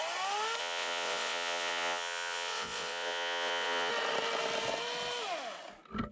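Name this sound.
chainsaw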